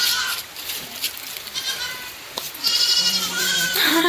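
Two high, wavering bleat-like calls, each about a second long, one at the start and one about three seconds in, with a couple of short clicks between and after them.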